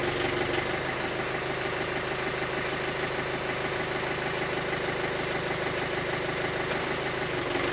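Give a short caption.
Diesel engine of a John Deere compact backhoe-loader idling steadily.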